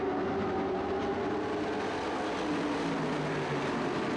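Engines of a pack of dirt-track race trucks running at speed together, a loud, steady drone of several overlapping engine notes that drift slowly in pitch as the trucks pass.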